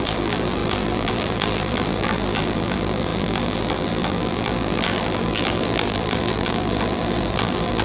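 Light, irregular clicks and ticks from a baby's doorway jumper seat and its plastic toy tray as the baby moves in it, a few a second with a brief cluster about five to six seconds in, over a steady background noise.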